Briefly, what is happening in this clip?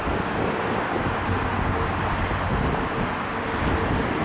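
Mitsubishi CRJ-900's twin rear-mounted GE CF34 turbofans at climb power, a steady rushing jet noise that grows a little louder as the airliner comes overhead.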